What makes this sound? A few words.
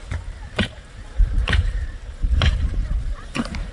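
pickaxe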